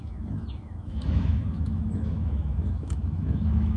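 Outdoor background rumble, low and steady, growing a little about a second in, with a faint bird chirp near the start and a single soft click about three seconds in.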